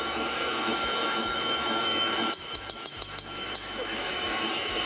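Electric stand mixer running, its motor whining steadily as the beater works a butter-and-sugar batter. About halfway through the sound drops noticeably quieter and a quick run of light clicks follows, with a few more near the end.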